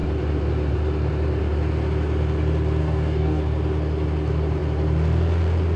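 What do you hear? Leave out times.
Can-Am Defender HD10 XMR side-by-side's Rotax V-twin engine running steadily while driving at low speed, heard from inside the cab.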